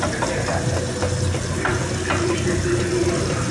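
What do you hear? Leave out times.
A spoon stirring in a glass bowl, scraping and ticking lightly against the glass.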